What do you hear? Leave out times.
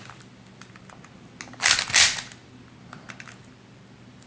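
Plastic 3x3 speedcube being turned by hand.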